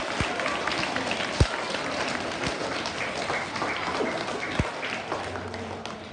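An audience of young schoolchildren applauding, the clapping thinning out and fading near the end.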